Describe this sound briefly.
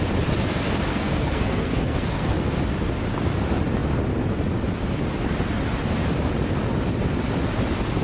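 Wind buffeting the microphone over choppy open water, with the wash of waves.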